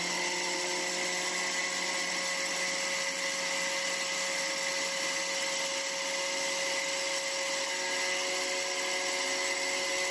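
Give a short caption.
Sujata mixer grinder with a steel jar grinding a dry mix of rice and coarse flour. The motor spins up with a rising whine, runs at a steady high whine.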